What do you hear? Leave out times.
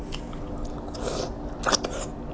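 Close-up chewing of sauced corn on the cob, with many short crunchy clicks of the kernels, over a steady low hum.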